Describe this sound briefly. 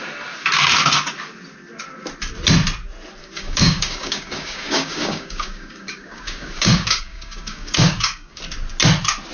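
Irregular sharp knocks and taps, with some rustling in between, as a weighted foam dog-door flap is handled and fitted in its wall opening.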